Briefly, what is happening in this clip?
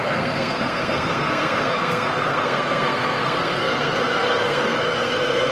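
A 1/14-scale RC Mercedes-Benz tipper truck's sound module plays a diesel truck engine running at low revs, steady with slight rises and falls in pitch.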